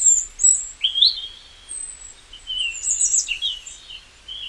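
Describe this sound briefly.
Small songbirds chirping and twittering: many short, high calls in quick runs that come and go, with quieter gaps between.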